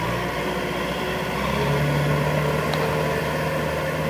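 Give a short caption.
Kubota M6040SU tractor's diesel engine running under load as it churns through a flooded rice paddy with a rotary tiller.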